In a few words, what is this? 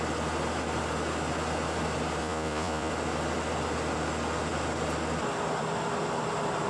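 machine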